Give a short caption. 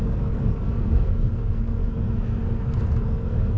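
Inside the carriage of an electric passenger train running along the track: a steady low rumble with a constant hum underneath and a few faint ticks.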